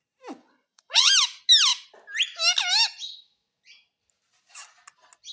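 Indian ringneck parrot giving a quick run of high, squeaky calls that bend up and down in pitch, followed by a few sharp clicks close to the microphone.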